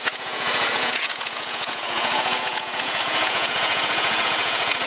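Small gasoline engine of a homemade tracked machine running, a loud, rapid pulsing.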